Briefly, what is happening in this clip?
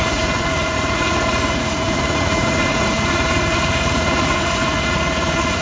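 Turbine-engined Ultrasport 496 helicopter running steadily on the ground: a high turbine whine over the engine and rotor noise.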